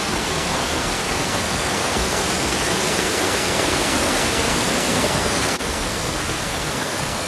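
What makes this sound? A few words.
stream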